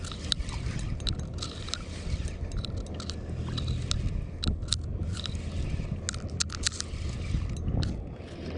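A fishing reel being cranked to bring up a fish hooked on a jig, with many irregular clicks and scrapes as the angler's sleeve rubs against the chest-mounted camera, over a steady low rumble of wind on the microphone.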